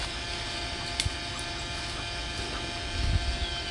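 Steady electric hum of a bubble machine's small motor running, with a single sharp click about a second in.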